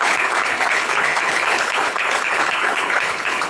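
Audience applauding, a dense patter of many hands clapping that thins slightly toward the end.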